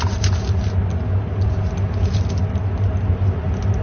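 A toothbrush scrubbing a crab's shell, scratchy scraping strokes of the bristles on the hard shell, thickest in the first half second, over a steady low hum.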